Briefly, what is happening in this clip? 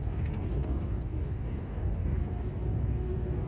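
Heavy truck driving at highway speed, a steady low engine and road rumble heard from inside the cab.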